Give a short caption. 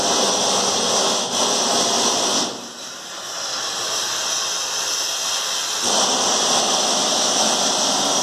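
Metal-cutting work on a riveted steel ship's hull: a loud, steady rushing hiss.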